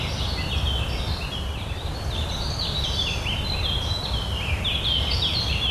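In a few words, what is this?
birds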